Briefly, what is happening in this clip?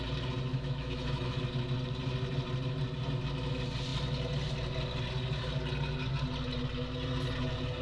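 Ford 302 stroker small-block V8 in a Mustang running steadily on its first start-up after the build.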